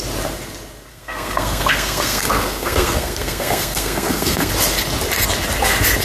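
A dog chewing and gnawing on a dried chew stick held between its front paws, a faint run of irregular small clicks and crunches with a brief lull about half a second in.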